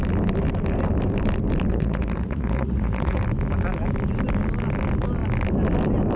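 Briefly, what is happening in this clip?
Mountain bike riding up a gravel track, heard through the camera mounted on it: a steady rumble of tyres on gravel and wind on the microphone, with many small clicks and rattles from the stones and the bike.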